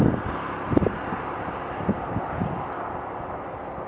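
Wind rumbling on the microphone, with several low thumps from gusts in the first three seconds.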